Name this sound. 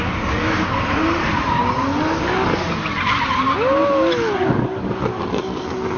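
car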